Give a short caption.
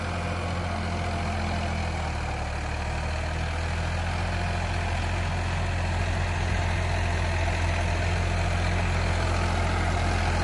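Sonalika tractor's diesel engine running steadily under load while driving a 72-blade rotavator.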